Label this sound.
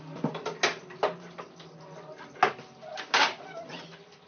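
furniture handling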